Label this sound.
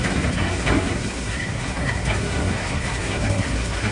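steam whistle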